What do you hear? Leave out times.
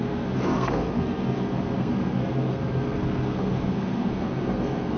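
Steady low hum of a room with running equipment.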